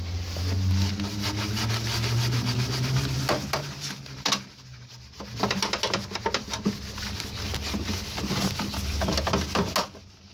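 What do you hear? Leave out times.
Wet sponge scrubbing and wiping a metal-edged label panel.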